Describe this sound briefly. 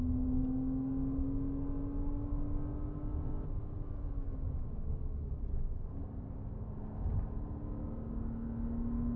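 Porsche Cayman 987's mid-mounted flat-six engine at track speed, heard from the cabin over steady road and tyre rumble.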